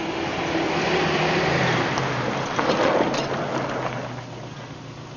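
Mini truck driving past. The engine hum grows louder over the first two seconds, rattles a few times about three seconds in, then fades as it drives away.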